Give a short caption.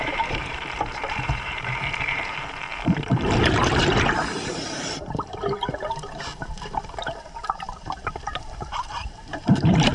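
Scuba diver breathing through an Atomic regulator underwater.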